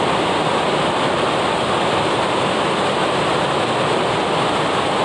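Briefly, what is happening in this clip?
Waterfall cascading over rock slabs into a pool: a loud, steady rush of water that never lets up.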